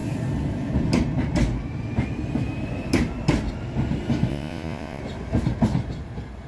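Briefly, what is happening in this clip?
An Alstom Citadis Dualis tram-train on line T11 pulls away: a rising motor whine, a heavy rolling rumble, and a string of clacks as the wheels cross rail joints and points.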